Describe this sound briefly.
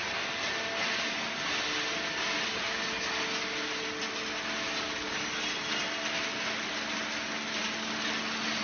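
Horizontal hydraulic baler running: steady mechanical noise from the machine and its hydraulic power unit.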